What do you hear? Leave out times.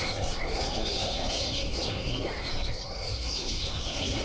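Many caged birds chirping and twittering at once, a dense, unbroken run of quick, high, overlapping chirps.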